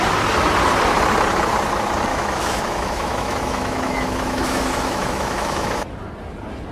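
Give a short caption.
A bus going by.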